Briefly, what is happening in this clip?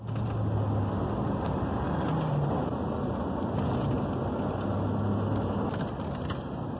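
Road and engine noise heard inside a moving car's cabin: a steady rush with a low engine hum.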